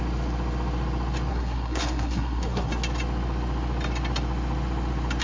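Small excavator's diesel engine idling steadily, with a few sharp knocks scattered through as a hoe digs around the crawler track.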